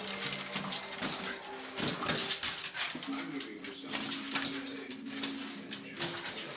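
Miniature schnauzer playing with an inflated rubber balloon on a tiled floor: irregular scuffs and knocks as the balloon is nosed and pushed along and the dog's paws move on the tiles, with the dog whining.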